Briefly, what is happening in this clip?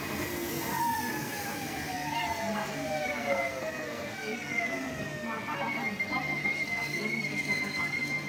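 Renfe Civia class 464 electric multiple unit slowing to a stop at the platform.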